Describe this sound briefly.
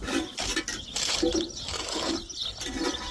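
Digging in stony ground with a pickaxe and a shovel: irregular strikes and scrapes of steel blades into earth and stones, with shovelled dirt and rocks tipped into a wheelbarrow.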